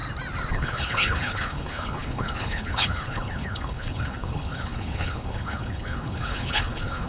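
A flock of large birds calling: many overlapping honking calls, some with a rattling edge, for the whole stretch.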